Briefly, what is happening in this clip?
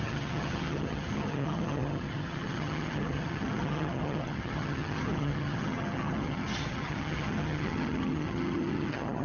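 Heavy construction machine's diesel engine running, its pitch rising and falling with the throttle.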